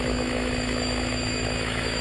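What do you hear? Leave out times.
Align T-Rex 600 RC helicopter running: a steady whine from its main rotor and drivetrain as it hovers and flies, the pitch dipping briefly a few times as it manoeuvres. It is being test-flown with its vibration problems repaired.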